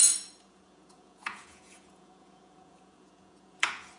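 A metal kitchen utensil clattering down on a wooden cutting board with a short ringing clink, then two single knocks of utensils on the board, about one and a half seconds in and near the end.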